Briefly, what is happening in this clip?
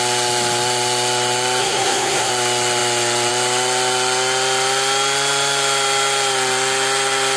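Husqvarna 480 CD two-stroke chainsaw cutting through a big hard beech log at full throttle with an Oregon 3/8 bar and chain. The engine pitch holds steady for most of the cut.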